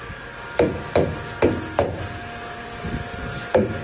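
Sharp knocks with a short ringing tail: four in an even run, each about 0.4 s apart, a pause, then two more near the end.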